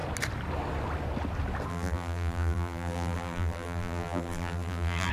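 Steady low outdoor rumble of wind and water ambience, with a few faint clicks.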